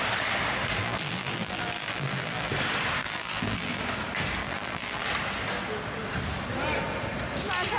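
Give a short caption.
Ice hockey play in an indoor rink: repeated sharp knocks of sticks and puck against the ice and boards.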